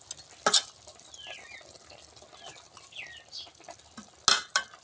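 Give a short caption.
Metal ladle stirring a steel pot of pork and eggs braising in caramelized sauce, clinking and scraping against the pot in irregular knocks, with the sauce simmering.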